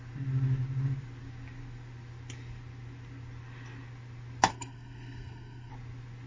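Computer mouse clicking a few times: single clicks near the start and about two and a half seconds in, then a sharper pair of clicks about two-thirds of the way through. A steady low hum runs underneath, with a short low hum in the first second.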